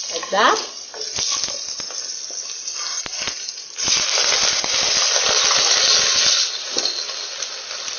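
Pieces of beef dropped into hot oil and onions in an aluminium pot, sizzling as they land. The sizzle starts suddenly and grows louder about four seconds in as more meat goes in, with a few small knocks.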